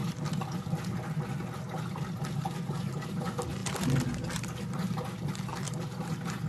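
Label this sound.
washing machine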